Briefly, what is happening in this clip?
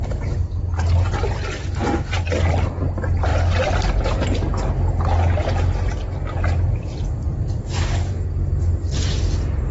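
Liquid in a bucket being scooped and stirred with a long-handled dipper: irregular trickling and splashing, over a low steady hum.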